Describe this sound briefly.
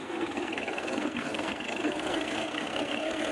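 Diesel engines of a Kubota MU4501 and an Eicher 551 tractor running under heavy load while chained back to back in a tug of war.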